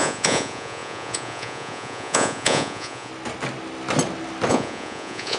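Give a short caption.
A hammer striking a steel chisel driven in behind the old bearing race of a Kuhn GMD500 disc mower spindle: sharp metal-on-metal blows in quick bunches of two to six.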